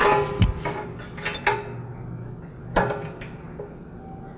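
Metal clicks and clacks of a fuel line clamp being worked onto the new fuel line at the carburetor: a quick run of clicks in the first second, a few lighter ones after, and a single sharp click about three seconds in.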